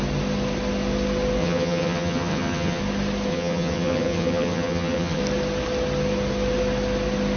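A steady low hum with two constant tones over a faint even hiss: background room tone.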